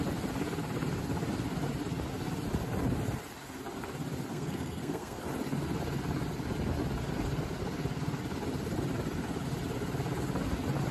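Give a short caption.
Coast Guard MH-60T Jayhawk helicopter hovering overhead during a hoist rescue.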